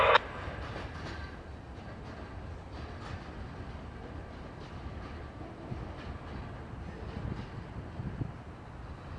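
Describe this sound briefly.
Tail end of a freight train rolling past, its wheels on the rails making a steady low rumble that fades as the train moves away.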